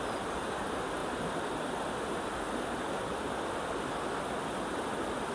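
Shallow river water flowing steadily over a small riffle.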